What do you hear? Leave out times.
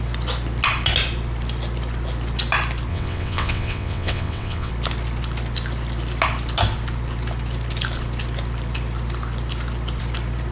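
Forks and a spoon clicking and scraping against plates, with eating and mouth sounds from two people eating macaroni. About a dozen scattered sharp clicks sound at irregular intervals over a steady low hum.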